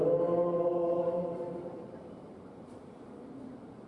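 A man chanting into a microphone, holding a long drawn-out line that fades out about halfway through, leaving low room noise until the end.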